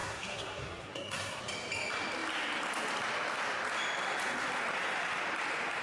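Short high shoe squeaks on the sports-hall court floor and sharp shuttlecock hits, then from about two seconds in, applause in the hall lasting several seconds.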